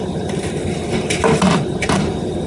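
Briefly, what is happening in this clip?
Spoon and paper plate knocking against a plastic mixing bowl as softened butter is scraped into it.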